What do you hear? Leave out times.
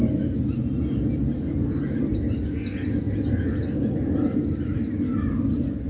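Distant jet airliner flying high overhead.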